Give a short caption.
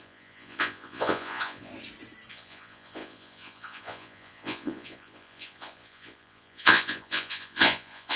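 Metal spoons and forks clinking and scraping against ceramic bowls and plates, with scattered light taps.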